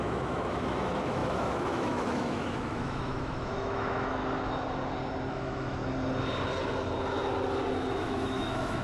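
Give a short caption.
Jet airliner passing close by.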